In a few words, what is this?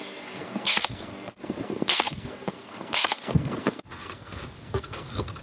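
brad nailer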